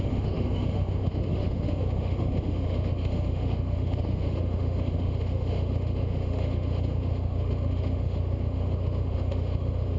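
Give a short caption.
Steady drone of a Cessna light aircraft's piston engine and propeller heard inside the cabin, with rushing airflow.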